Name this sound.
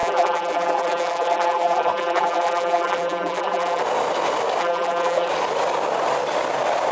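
passenger train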